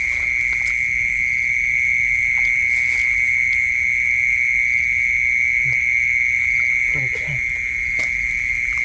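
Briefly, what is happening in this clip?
A rice paddy's night chorus of calling animals: a steady, unbroken high-pitched drone with fainter higher trills over it. Small scattered wet squelches and splashes come from hands working in shallow mud and water.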